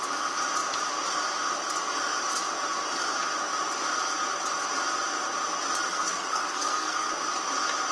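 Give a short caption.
Microcut BNC-6500 flat-bed lathe turning a large metal cylinder: a steady, even machining noise with a high hiss and scattered faint ticks.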